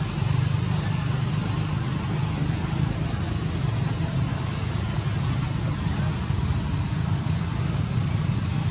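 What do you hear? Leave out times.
Steady loud rumbling noise with a hiss above it, even throughout, with no distinct knocks or calls standing out.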